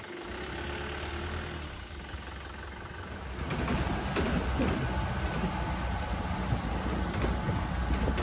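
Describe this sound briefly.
A jeep's engine and road noise heard from on board while it drives along a rough dirt road, a steady low rumble with rattling.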